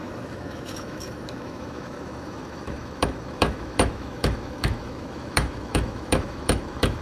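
Hammer tapping a torch-heated steel flat spring clamped in a vise, about a dozen sharp metallic strikes at roughly two and a half a second, starting about three seconds in, bending the hot end over. A steady torch hiss runs underneath.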